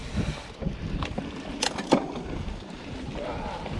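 Wind buffeting a handlebar-mounted action camera, with the rumble and rattle of a mountain bike rolling fast down a rooty dirt singletrack. A few sharp knocks come over bumps, the loudest about two seconds in.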